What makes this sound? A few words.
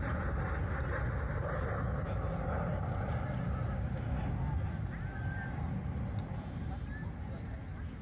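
volleyball hit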